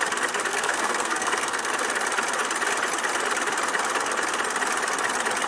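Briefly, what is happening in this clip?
Early four-cylinder car engine of a 1904 Panhard et Levassor 15HP running steadily, with a rapid, even firing beat.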